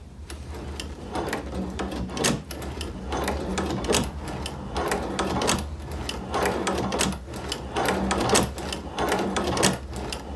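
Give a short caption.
Chinese hand-crank leather patcher (shoe repair) sewing machine being cranked by hand to stitch leather.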